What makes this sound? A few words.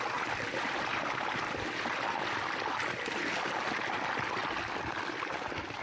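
water flow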